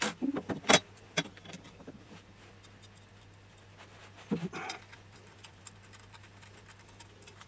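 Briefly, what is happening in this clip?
Screwdriver and small metal parts of a 3D printer kit's frame clicking and clinking as a bolt is worked in by hand: scattered light clicks.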